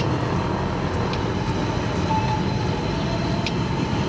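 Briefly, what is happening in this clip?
A bhatura deep-frying in hot oil in an iron kadai, sizzling steadily.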